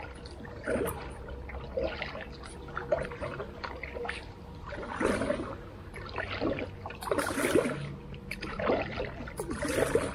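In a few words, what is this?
creek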